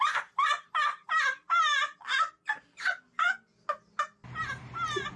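A child laughing hard: a run of short, high-pitched cackles, about three a second, that stops about four and a half seconds in.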